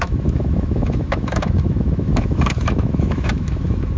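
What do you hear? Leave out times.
Sharp plastic clicks and creaks as a screwdriver pries at the upper steering-column cover of a 2007 Dodge Ram 1500, over a continuous low rumble.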